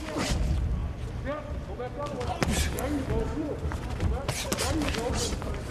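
Boxing punches landing on gloves and bodies, several sharp hits scattered through the moment, with faint shouting voices behind them.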